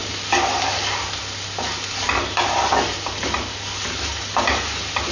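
Sliced onions frying in butter in a nonstick pan with a faint sizzle, while a spatula stirs and scrapes them around the pan in a few irregular strokes. The onions are being sautéed just until they soften, not browned.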